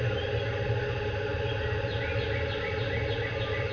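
Steady low hum, with a rapid run of short high chirps, about four a second, starting about halfway through.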